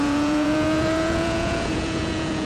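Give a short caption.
Honda CBR600F4i inline-four sportbike engine heard onboard under steady acceleration.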